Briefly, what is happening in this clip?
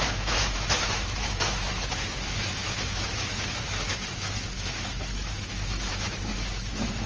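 Pressure washer spraying water onto a split-type air conditioner's indoor unit inside a plastic cleaning bag: a steady hiss of spray, with a steady low hum of the washer's motor underneath.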